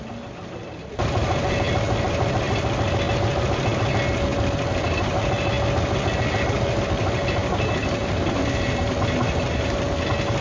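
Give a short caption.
A steady machine drone, an engine-like hum with a constant mid-pitched tone over a low rumble.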